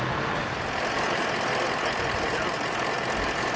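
Vehicle engine idling steadily, with a constant even hum.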